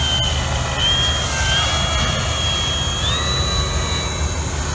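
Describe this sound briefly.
Steady high-pitched insect trilling over a low rumble of wind on the microphone.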